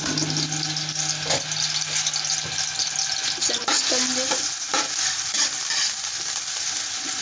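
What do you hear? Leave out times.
Sliced red onions sizzling in hot ghee in a steel kadhai, with a slotted steel spatula scraping and clicking against the pan as they are stirred.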